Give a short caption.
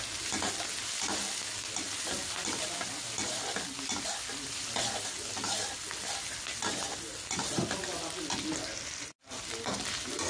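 Shallots, garlic, chilli and curly meatballs sizzling in hot oil in a wok, stirred and tossed with a spatula that clicks and scrapes against the pan over and over.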